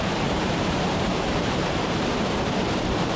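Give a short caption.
Waterfall on the Gooseberry River pouring onto rock close by: a loud, steady rush of falling water.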